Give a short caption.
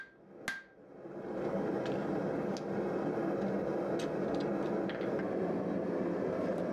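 Propane forge burner running with a steady rushing noise.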